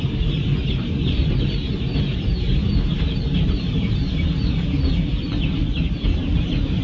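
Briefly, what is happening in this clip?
Dozens of newly hatched chicks packed in hatchery crates, peeping without pause: a dense chorus of short, high, falling cheeps over a low steady rumble.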